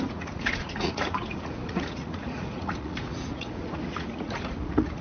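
Puppies' paws and claws tapping and scrabbling on a wet plastic paddling pool, an irregular patter of light taps and wet slaps.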